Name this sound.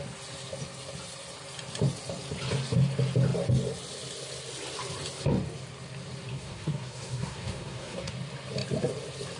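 water tap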